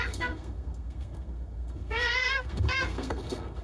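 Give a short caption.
Two house cats squabbling.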